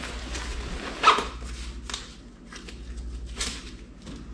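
Fabric rustling and swishing as riding over-pants are pulled on, in several brief swishes, with one short, louder sound about one and a half seconds in.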